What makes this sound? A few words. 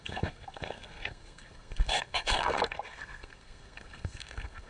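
water splash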